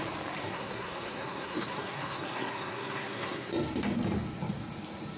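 Mutton curry sizzling and simmering in a nonstick wok, then a glass lid set down onto the wok with a short cluster of clinks and knocks about three and a half seconds in.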